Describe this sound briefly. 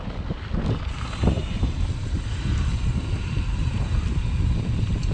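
Mountain bike ridden along a dirt and gravel trail: wind rushing over the action camera's microphone, tyres rolling over the dirt, and the bike rattling with frequent sharp knocks.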